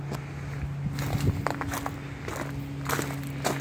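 Footsteps crunching on gravel, irregular and unhurried, over a steady low hum.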